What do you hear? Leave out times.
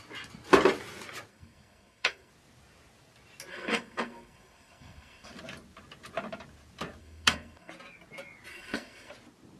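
Irregular knocks, clicks and rattles of a steel PC case and motherboard being handled and set in place.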